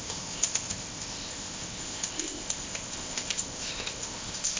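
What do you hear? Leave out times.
Whole spices and cumin seeds sizzling in hot oil in a kadai, with scattered crackles and pops through it.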